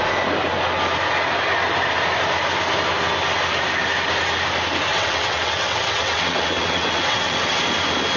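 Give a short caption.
Freight cars of a Norfolk Southern train rolling past on the rails, with a steady high wheel squeal.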